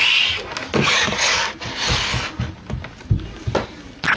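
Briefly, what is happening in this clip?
Analog multimeter being handled and its range selector knob turned: rubbing and scraping noise.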